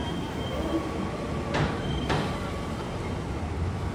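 Train crossing a steel railway bridge with a steady low rumble. A thin, high wheel squeal comes near the start and again about two seconds in, and two sharp clacks come about two seconds in.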